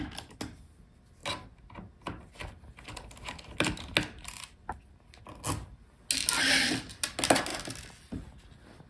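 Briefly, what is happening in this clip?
Screws being undone from a laptop's bottom case by hand and screwdriver: irregular small clicks, taps and rubs of metal on the case.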